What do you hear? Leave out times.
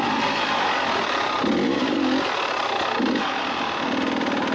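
Beta 300RR single-cylinder two-stroke enduro engine, geared short with 12/50 sprockets, pulling the bike over rough trail. The revs rise and fall with the throttle and drop away briefly a few times as the throttle is rolled off.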